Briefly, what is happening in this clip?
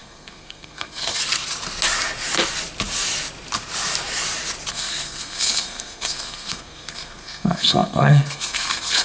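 Cardstock cards being handled, folded and slid across a paper craft mat.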